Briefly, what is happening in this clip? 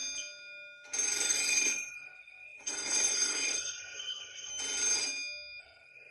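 Electric fire alarm bell, driven by the Napco GEM P-801 panel's bell output, ringing in repeated bursts during a fire alarm.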